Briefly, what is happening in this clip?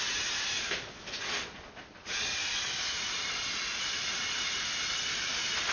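Electric drive motors and gears of a model ZIL-135 truck whirring steadily as it drives and climbs an obstacle.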